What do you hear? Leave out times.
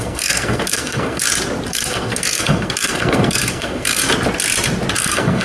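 Socket ratchet wrench clicking as it turns a master cylinder mounting nut on a brake booster, in repeated back-and-forth strokes.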